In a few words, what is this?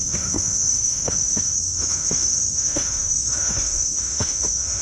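footsteps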